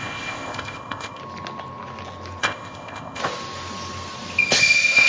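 Conveyor metal detector sounding a short steady alarm beep about four and a half seconds in, under a loud rush of noise lasting about a second: the detector flagging the pouch of oil that has a staple in it. Before it, only a faint steady tone and two light clicks.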